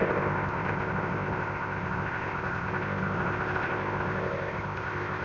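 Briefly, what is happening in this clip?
JCB 3S loader's diesel engine running steadily while the front shovel is worked.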